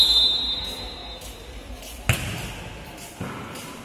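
Referee's whistle in one long, shrill blast that fades out about a second in. It is followed by the sharp slap of a volleyball being struck about two seconds in, and a second hit about a second later.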